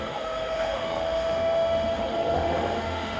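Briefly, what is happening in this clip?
JR East E217-series electric train heard from inside motor car MoHa E217-31: a steady rumble of wheels on rail under a motor whine that rises slowly in pitch as the train gathers speed.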